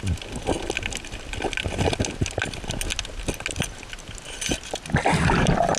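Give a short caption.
Underwater sound heard through a camera housing: water rushing and scattered crackling clicks.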